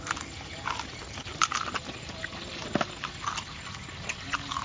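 A person chewing crispy sugar-coated fried potato close to the microphone: irregular crunches and small wet mouth clicks.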